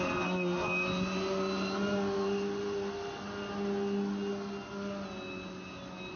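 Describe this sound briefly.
Propeller and motor of a radio-control aerobatic plane in flight.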